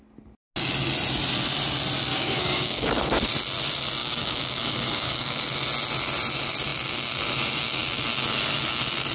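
Arc welding on an aluminium pontoon frame: a steady hissing arc noise that starts about half a second in and keeps going.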